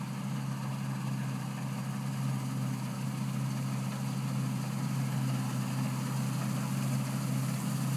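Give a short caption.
New Holland TC5080 Hillside combine harvester running steadily as it harvests grain, its engine drone slowly growing louder as it comes closer.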